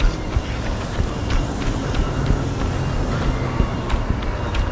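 Running footfalls thudding about every half second over steady road traffic, with wind buffeting a body-worn microphone.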